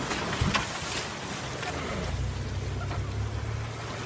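Chevrolet Blazer ZR2 engine running low and steady while crawling off-road, with its front tyre splashing through muddy creek water and knocking over stones about a second in. The engine hum dips briefly about two seconds in and then returns as the truck climbs out onto the dirt trail.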